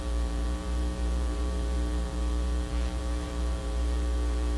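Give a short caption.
Steady electrical mains hum in the audio feed: a low hum with a ladder of higher steady tones above it and a faint hiss, unchanging throughout.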